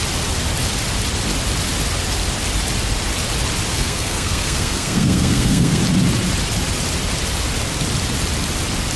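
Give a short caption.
Steady rain with a constant hiss, and low rolls of thunder several times.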